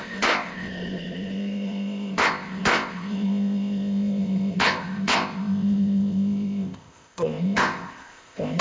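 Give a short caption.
Electric motor and hydraulic pump of a car lift running steadily as it raises the car body off the lowered engine and subframe.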